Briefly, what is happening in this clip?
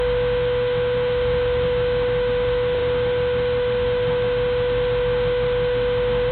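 A steady, unchanging mid-pitched tone with fainter overtones above it and a low hum beneath.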